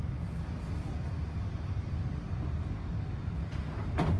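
London Underground Central line train at the platform: a steady low rumble, then a sharp knock about three and a half seconds in and a single high beep lasting about a second, typical of the train's door warning tone.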